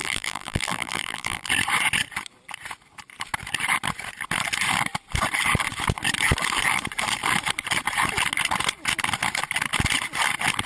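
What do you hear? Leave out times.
Constant irregular knocking and rattling of a GoPro Hero2 in its waterproof housing, strapped to a running Doberman and jolted by its movement.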